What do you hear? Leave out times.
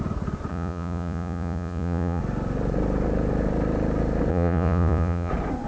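Motorized bicycle's small petrol engine running under way.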